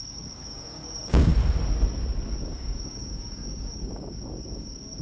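A single deep boom from a large aerial firework shell (a shakudama, about 10-inch) bursting, arriving about a second in, then a rumbling echo that dies away over a couple of seconds. Crickets trill steadily at a high pitch throughout.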